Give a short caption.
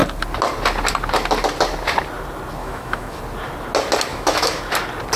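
A person moving quietly over stone rubble and dry leaves, making irregular light clicks and crunches in two bursts.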